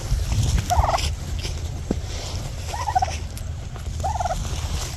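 Broad-breasted white turkeys calling: three short, warbling calls, about a second in, around three seconds in and just past four seconds.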